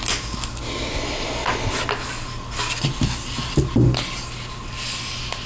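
Imbel AMZ knife and its sheath being handled: a few sharp clicks and some rustling, with one heavier knock about three and a half seconds in.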